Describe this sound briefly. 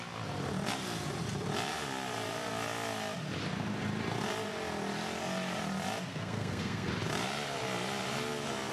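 ATV engine revving again and again, rising and falling in pitch, as the quad is worked to get free of a muddy slope.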